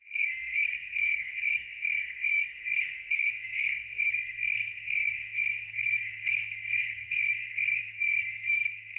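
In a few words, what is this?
insect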